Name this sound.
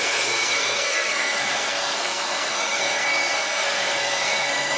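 hair dryer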